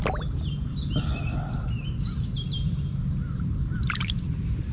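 Small splashes and drips as a hand lets a small largemouth bass go in shallow water, with a short splash near the start and another about four seconds in. Birds chirp faintly over a steady low outdoor rumble.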